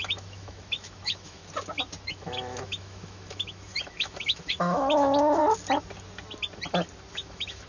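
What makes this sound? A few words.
chick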